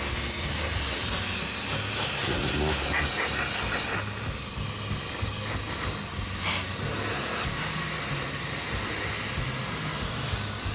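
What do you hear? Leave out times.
Airbrush hissing as it sprays silver paint and blows air over freshly painted model parts to dry them.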